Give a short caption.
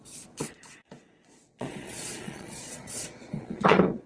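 Paintbrush bristles brushing wood stain onto a bare wooden chair slat: quick, short swishing strokes that stop and start.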